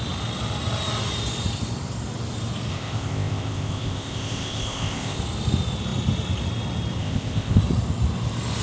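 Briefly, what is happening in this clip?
Small electric fixed-pitch RC helicopter (Esky Honey Bee FP) in flight.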